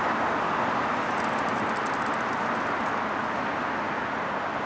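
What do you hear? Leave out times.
Steady road traffic: cars passing on a busy city road, swelling a few times as vehicles go by.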